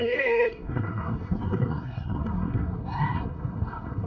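Sideline spectators' voices: a loud, held shout right at the start and a short call about three seconds in, over steady crowd chatter.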